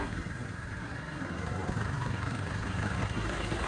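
Motorcycle engine running steadily while riding, a low even rumble with wind and road noise over it.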